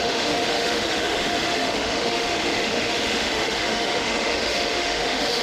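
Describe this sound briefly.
Freight train's autorack cars rolling past on the rails, a steady rumble with a faint ringing squeal.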